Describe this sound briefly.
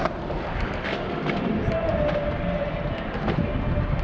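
Bicycle rolling over city pavement.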